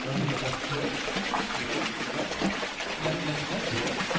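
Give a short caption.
Water running down a rock chute into a pool at its foot, a steady hiss and splash with faint voices.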